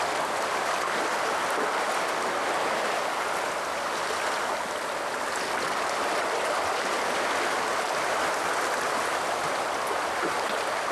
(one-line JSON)
{"title": "El Prat de Llobregat, Espagne - Llobregat - Barcelone - Espagne - Plage de la Roberta", "date": "2022-07-24 14:30:00", "description": "Llobregat - Barcelone - Espagne\nPlage de la Roberta\nAmbiance de la plage, sur la digue, au bout de la piste de décollage de l'aéroport.\nZOOM F3 + AKG 451B", "latitude": "41.28", "longitude": "2.07", "timezone": "Europe/Madrid"}